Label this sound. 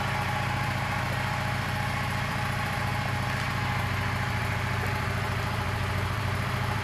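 motorcycle engine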